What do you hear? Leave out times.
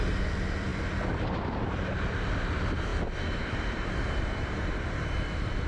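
Motorbike riding at speed: wind buffeting the microphone over the steady hum of the engine and tyres.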